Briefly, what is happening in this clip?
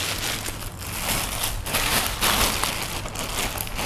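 Clear plastic bags crinkling and rustling as shoes wrapped in them are handled and pulled out, in uneven crackles.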